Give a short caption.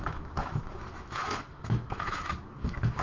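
Crinkling and tearing of plastic shrink wrap and foil trading-card packs as a hobby box is unwrapped and its packs handled, with irregular crackling and a few louder snaps.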